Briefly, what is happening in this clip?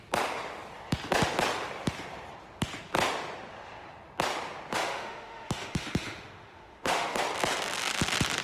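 Turf War Brothers multi-shot firework cake firing shot after shot.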